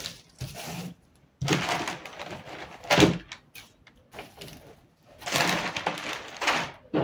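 Sheets of brown pattern paper rustling and crinkling as they are handled, in several short irregular bursts with quiet gaps between.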